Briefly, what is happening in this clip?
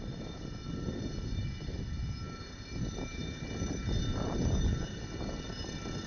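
Wind buffeting the microphone of a camera mounted on a road bike's handlebars while riding.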